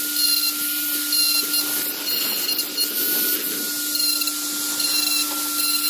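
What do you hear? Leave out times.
Handheld rotary tool running at steady speed, its small bit grinding and polishing a cast metal EGR valve housing, the scraping rising and falling as the bit touches the metal.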